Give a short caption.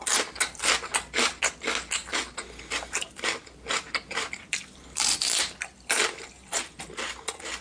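Raw celery stalk being chewed: a steady run of crisp crunches.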